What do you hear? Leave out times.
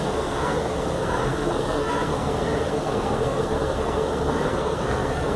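Steady low hum and hiss of room noise, with faint soft snips of scissors trimming black thread every so often.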